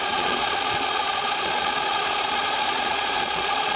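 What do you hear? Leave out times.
Radio-controlled car's motor and gears whining, picked up by a camera riding on the car.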